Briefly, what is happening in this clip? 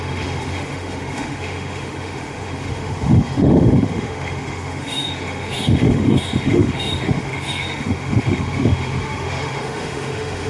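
Tracked rice combine harvester's diesel engine running steadily as the machine crawls over a high dike.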